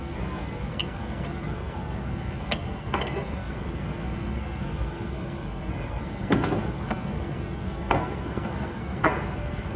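Ceramic dishes and a metal pot being set down on a wooden counter and an induction hob: about half a dozen scattered clinks and knocks over a steady low background hum.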